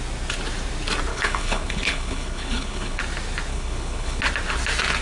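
A paper CD lyrics booklet being handled and its pages turned: faint, scattered paper rustles and light taps, a few more close together near the end.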